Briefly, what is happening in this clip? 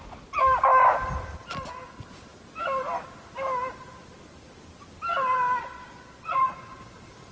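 Rabbit hounds baying as they run a rabbit's trail through the briars.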